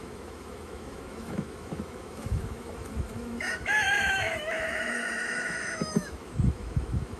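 Honeybees humming steadily around open hives, with a rooster crowing once about three and a half seconds in: a single drawn-out call of some two seconds, falling slightly at the end. A few low wooden knocks come as comb frames are set into a hive box.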